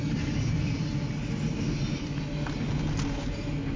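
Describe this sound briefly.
Double-stack intermodal freight train's well cars rolling past: a steady low rumble of steel wheels on rail with a few sharp clanks and a faint wheel squeal, slowly getting quieter.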